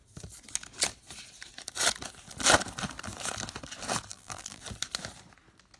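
Crimped foil wrapper of a trading-card pack being torn open, a run of crackling, crinkling tears, loudest about two and a half seconds in and dying away near the end.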